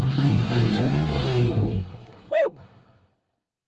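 A car engine revs loudly for about two seconds, then a short, sharply falling whistle-like tone sounds about two and a half seconds in.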